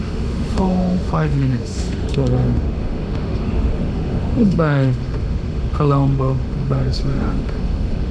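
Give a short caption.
Airliner cabin noise on the ground as the plane taxis.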